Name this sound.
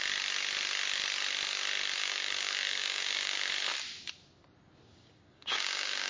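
power tool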